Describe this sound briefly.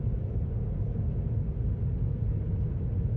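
Steady low rumble of a car driving along the road, engine and tyre noise heard from inside the cabin.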